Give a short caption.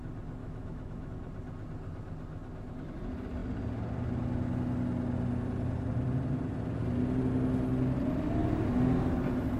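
Hino Blue Ribbon City Hybrid city bus heard from inside the cabin: its diesel engine runs steadily and low.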